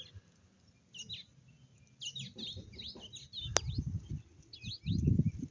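Birds chirping in several quick runs of high, curving notes, with low muffled thumps about three and a half seconds in and again near the end.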